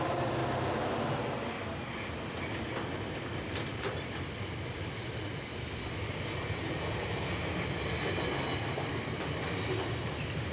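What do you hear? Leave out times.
Diesel freight locomotives approach, with their engine noise building.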